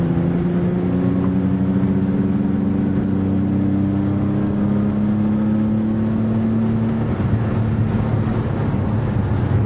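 Porsche 996 Turbo's flat-six engine heard from inside the cabin, pulling hard on track with its note climbing slowly for about eight seconds. The note then drops and settles lower near the end as the car comes off full throttle.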